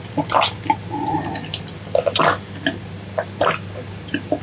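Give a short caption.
Close-up eating sounds.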